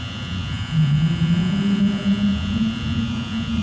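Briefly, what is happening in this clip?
Coil tattoo machine buzzing steadily while the needle lines the stencil outline into skin.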